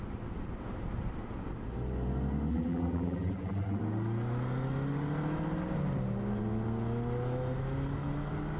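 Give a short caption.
Motorcycle engine holding a steady speed under heavy wind noise.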